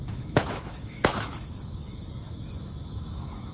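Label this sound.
gunshot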